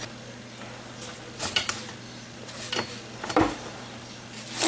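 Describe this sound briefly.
A few short, separate knocks and clicks of craft tools and objects being handled and set down on a tabletop.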